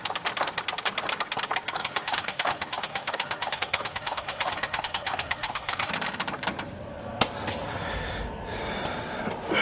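Jack being worked by hand with a ratcheting handle to lift the tank's track, giving a fast run of metallic ratchet clicks with a high ringing. The clicking stops about six seconds in, followed by a single click and light handling noise.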